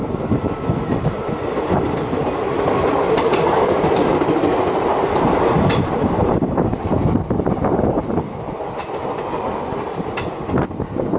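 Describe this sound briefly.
Passenger train passing at speed behind an electric locomotive.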